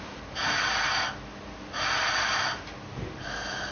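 Breath puffed through a plastic tube into a homemade cardboard-and-balloon breath pressure sensor to test it: two breaths of under a second each, about half a second and two seconds in, then a fainter third near the end.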